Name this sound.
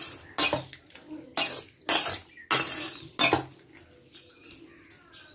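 spoon and bowl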